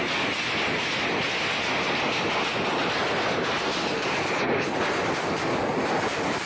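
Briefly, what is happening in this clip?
Heavy hail pelting down: a dense, unbroken rattle of countless hailstones hitting a sheet roof and the ground.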